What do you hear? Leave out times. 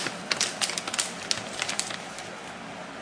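Dried seaweed tipped from a plastic bag into a bowl: the bag crinkles and the brittle dried strands crackle and rustle in an irregular run of sharp clicks.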